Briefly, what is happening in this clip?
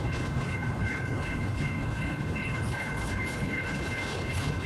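Double-stack container train rolling steadily past a grade crossing: a continuous rumble and clatter of the well cars' wheels over the rail. Over it, a steady high ringing from the crossing signal's bell.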